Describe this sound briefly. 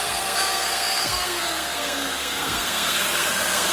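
DeWalt trim router mounted in a router table, running with a steady high whine over the hiss of a shop vac drawing dust through the fence.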